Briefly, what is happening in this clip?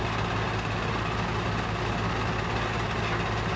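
Stone crusher plant machinery running steadily, a constant low mechanical hum with no distinct rock impacts.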